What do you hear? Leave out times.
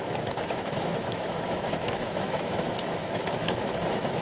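Steady rain falling on a ute's roof, heard from inside the cab: a dense, even patter scattered with sharper clicks of single drops.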